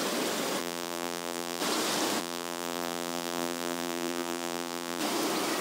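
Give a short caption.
Steady outdoor background ambience: an even rushing hiss with no distinct events.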